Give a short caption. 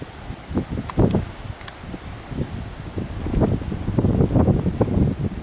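Wind buffeting the camera microphone outdoors.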